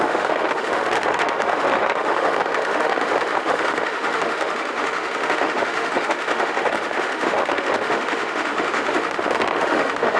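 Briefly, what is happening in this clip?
Snowmachine engine running steadily, mixed with a constant hiss and crackle.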